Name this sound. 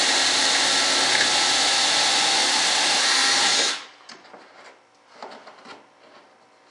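drill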